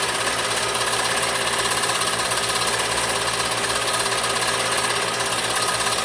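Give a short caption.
Film projector running steadily, its motor and film mechanism making a constant whirring clatter.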